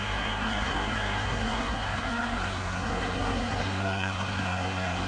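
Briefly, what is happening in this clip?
Triumph Tiger 800's inline three-cylinder engine running steadily while the motorcycle is ridden at low road speed.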